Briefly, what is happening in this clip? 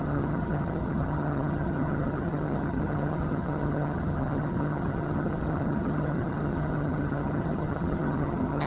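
Steady low hum of a MAN truck's diesel engine idling, heard from inside the cab.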